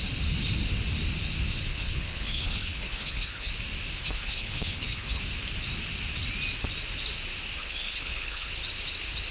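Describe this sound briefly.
Tropical forest ambience: a steady chorus of insects with many short, high chirps repeated in runs, and small birds calling, over the low, steady rush of a small stream.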